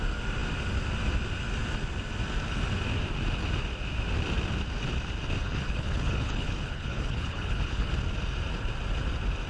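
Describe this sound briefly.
Heavy wind rush on a helmet-mounted action camera's microphone at road speed on a Kawasaki Ninja 500R, with the bike's parallel-twin engine running steadily underneath.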